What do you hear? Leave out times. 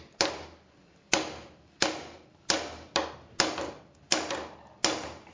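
Hammer blows seating a wooden handle in an old hammer head held in a vise.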